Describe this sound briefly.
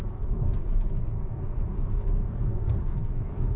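Steady road and tyre noise heard from inside the cabin of a Tesla electric car cruising at about 35 mph, a low, even rumble with no engine sound.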